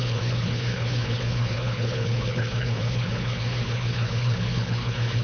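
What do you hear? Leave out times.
Table saw running with a steady motor hum.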